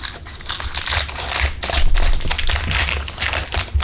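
Foil trading-card pack wrapper being torn open and peeled back by hand: a run of quick crinkling crackles, the loudest about halfway through.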